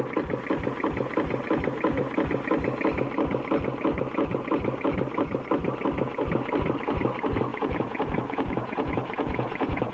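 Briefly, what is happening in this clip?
Old single-cylinder stationary engine running with a steady, rhythmic firing beat.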